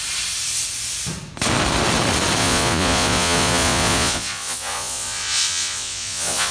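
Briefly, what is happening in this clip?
MIG welding on sheet steel: the arc crackles and hisses steadily in several runs, each broken off abruptly.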